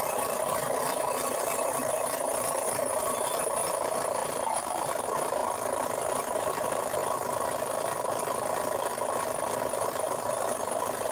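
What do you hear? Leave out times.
Tin toy airplane circling a toy globe on its arm, its small motor running steadily and slowly getting quieter.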